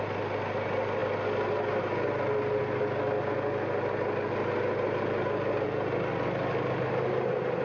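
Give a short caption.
1998 John Deere 6110 tractor's four-cylinder diesel engine idling steadily.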